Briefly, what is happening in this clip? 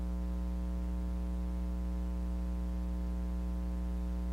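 Steady electrical mains hum with a buzzy stack of overtones and a constant hiss, unchanging throughout; no speech or other sound comes through.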